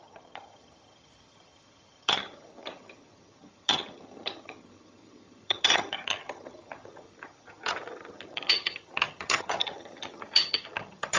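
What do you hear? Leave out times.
Marbles rolling through the grooved beech-wood channels of a cuboro marble run, dropping through shafts and clacking against the wooden blocks and each other. A few single clicks come first.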